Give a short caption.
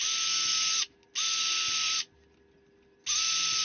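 Makita LXT cordless drill boring 2 mm pilot holes into an MDF doorstop: four separate runs of the motor.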